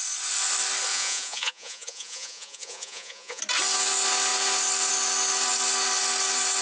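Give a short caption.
Belt grinder running, its abrasive belt grinding the steel head of a hatchet: a steady motor tone under a high-pitched grinding hiss.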